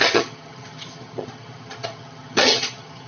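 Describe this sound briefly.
Cards and packaging being handled on a table: scattered clicks, knocks and rustles.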